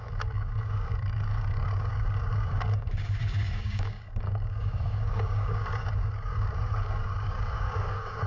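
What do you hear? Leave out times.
Mountain bike riding down a gravel track: a steady rumble of tyres on the loose surface and wind buffeting the mounted camera's microphone, with frequent rattling clatter from stones and the bike.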